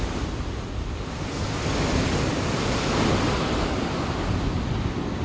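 Storm surf breaking over rocky shore, with wind: a steady wash of noise that swells about two seconds in.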